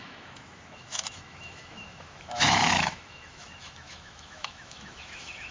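A gunshot right at the start, its report dying away over about half a second. About two and a half seconds in, a horse gives a loud, brief whinny lasting about half a second.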